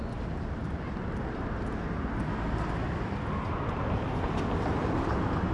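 Downtown street ambience of vehicle traffic going by, swelling somewhat louder in the second half as a vehicle draws closer.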